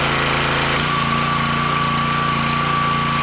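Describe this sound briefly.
Small gas engine of a pressure washer catching at once on a pull of the starter cord and running steadily. Its note changes several times as the spray wand's trigger is squeezed and released, with the rebuilt unloader valve now seeming to let off the pressure as it should.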